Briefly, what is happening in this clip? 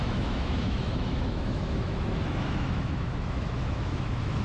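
Ride noise on a moving motorcycle in city traffic: a steady low rumble of wind on the microphone, mixed with the motorcycle's engine and passing traffic.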